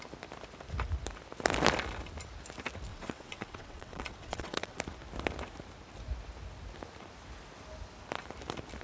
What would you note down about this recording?
Wind and flags, Zoom H6 + Rode NT4